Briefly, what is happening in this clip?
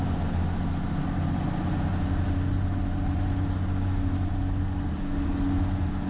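CAT 615C elevator scraper's diesel engine running steadily under work, heard from inside the cab as a loud, even drone.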